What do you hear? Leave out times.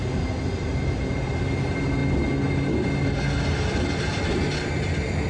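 JR East E653 series electric multiple unit pulling slowly out of the station and gathering speed.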